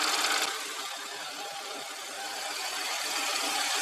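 2012 Audi A6's supercharged 3.0 TFSI V6 idling steadily, heard from above the open engine bay.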